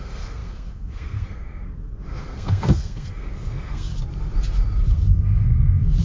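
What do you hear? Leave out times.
Low rumble inside the cabin of a Tesla Model 3 as it pulls away slowly over paving stones.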